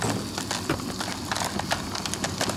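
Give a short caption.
Popcorn kernels popping inside a foil-dome stovetop popcorn pan on a canister gas stove: rapid, irregular sharp pops while the pan is shaken over the burner, over a low steady hum.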